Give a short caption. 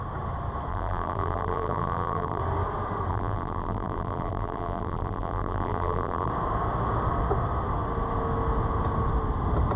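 A car driving slowly on city streets: steady low rumble of tyres on asphalt and engine, with a faint whine that wavers in pitch now and then.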